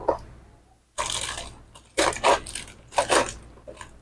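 A few short, faint crinkling and clicking handling sounds, roughly one a second, as thin metal cutting dies are handled and set against a rubber magnetic storage sheet.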